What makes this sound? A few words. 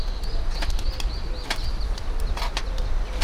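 knife chopping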